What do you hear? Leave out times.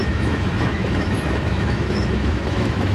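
Tank cars of a long freight train rolling past: a steady rumble of steel wheels on rail.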